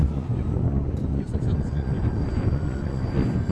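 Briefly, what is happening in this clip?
Radio-controlled scale model Cessna 310 twin flying overhead, its motors giving a thin, wavering high whine over a steady low rumble.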